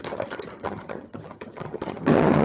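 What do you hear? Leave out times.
Scattered knocks and scuffling.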